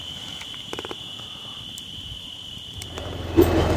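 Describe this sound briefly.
Crickets trilling in one steady, unbroken high tone, with a few faint crackles.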